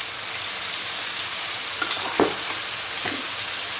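Chopped tomatoes frying in oil in a wok, a steady sizzle, with two short knocks a little past the middle.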